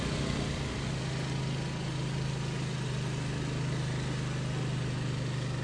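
Motorcycle engine running steadily at low speed, a constant low hum with a hiss over it, while the bike rides through floodwater.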